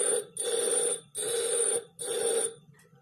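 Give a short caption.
High-carbon Japanese plane blade pressed against a spinning bench-grinder wheel in about nine passes, each with a loud grinding screech, while the grinder's motor hums steadily between them. The passes are grinding a rounded (cambered) edge for a scrub plane.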